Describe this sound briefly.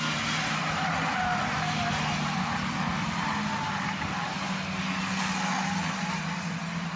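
Racing stock cars' engines running as the cars lap the track.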